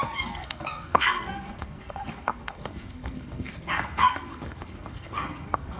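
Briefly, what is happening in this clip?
A dog barking repeatedly in short bursts over a horse's hooves clip-clopping on cobblestones.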